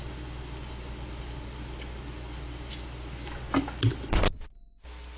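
Steady low hum and hiss of background noise, with a short burst of loud, sharp clicks and knocks about three and a half seconds in, after which the sound cuts out for a moment.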